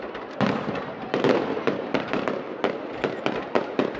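Aerial fireworks display: shells bursting in a rapid, irregular string of sharp bangs and pops, several a second, the loudest about half a second and one and a half seconds in.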